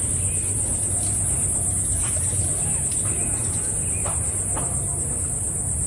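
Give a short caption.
Steady high-pitched drone of insects, with faint short bird chirps now and then.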